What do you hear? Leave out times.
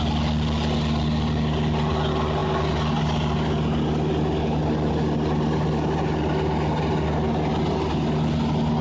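Cessna 172's piston engine and propeller running steadily in flight, heard inside the cabin as a loud, even drone with a steady hiss over it.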